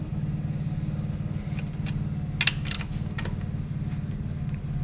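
A race engine running steadily while it is being broken in, a low, even drone. A few sharp metal clicks from a ratchet wrench tightening brake caliper bolts come about two and a half to three and a half seconds in.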